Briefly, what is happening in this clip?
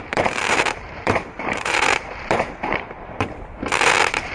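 Firework battery (64-shot cake) firing green comets and coloured bouquets.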